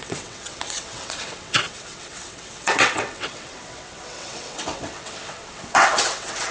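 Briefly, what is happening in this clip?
Close-up paper handling: rustling and crinkling of paper scraps and stickers, broken by scattered sharp little taps and clicks.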